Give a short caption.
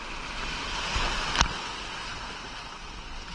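Whitewater of a creek rapid rushing around the kayak.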